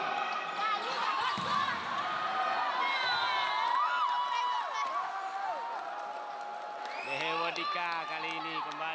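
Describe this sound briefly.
Volleyball rally in a large indoor hall: ball hits and court knocks under players' and spectators' shouts and calls.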